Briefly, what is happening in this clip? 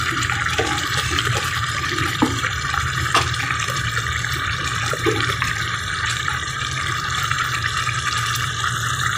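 Pot of meat and potato stew simmering: a steady sizzling hiss with small pops of bubbles breaking in the sauce.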